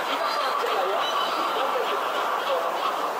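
Seagulls calling faintly in the background, short squabbling calls scattered over a steady murmur of city noise.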